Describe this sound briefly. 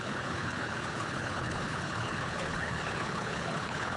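Toyota Troopcarrier's engine working as the 4WD crawls over rock, growing louder as it comes closer.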